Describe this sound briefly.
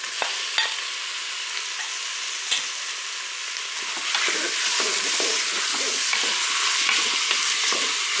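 Chicken pieces and chopped onion sizzling in oil in a Cookeo multicooker's bowl on its browning setting, stirred with a wooden spoon.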